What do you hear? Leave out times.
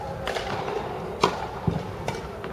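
Badminton rally.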